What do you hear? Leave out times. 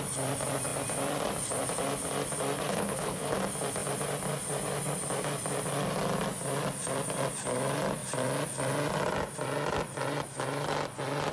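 Peterbilt semi truck's turbocharged, straight-piped diesel engine held at high revs during a burnout, blowing black smoke.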